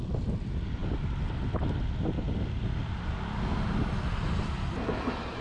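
Wind buffeting the microphone: a loud, steady, fluttering low rumble with no clear tone.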